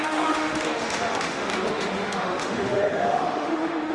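Indistinct voices of people at ringside and in the crowd, talking and calling out, with a few sharp clicks or claps in the first couple of seconds.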